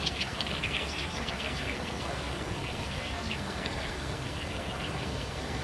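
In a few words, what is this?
bird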